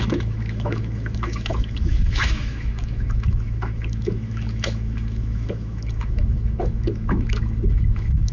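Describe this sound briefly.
Bow-mounted electric trolling motor humming steadily while the boat creeps along, with scattered small clicks and knocks from tackle and the boat's deck.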